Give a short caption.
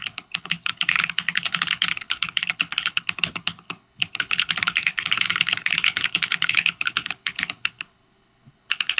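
Fast typing on a compact mechanical keyboard, the Space Space, at about 100 words a minute.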